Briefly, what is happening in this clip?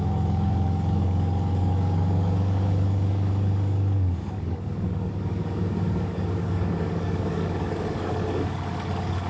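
Motorcycle engine running steadily while riding, with a rush of wind.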